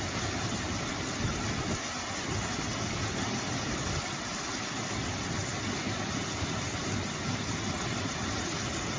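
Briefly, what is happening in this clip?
A small waterfall pouring over a rock ledge into a shallow pool: a steady, full rushing splash with a deep low rumble underneath, dipping briefly in level a few times.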